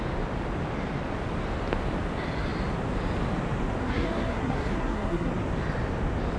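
Strong gusty wind blowing across the microphone: a loud, steady rumbling rush.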